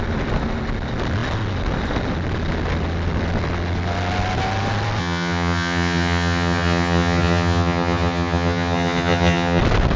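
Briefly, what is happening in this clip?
BMW K1200R Sport's inline-four engine running under way at low revs, with wind rushing over the microphone.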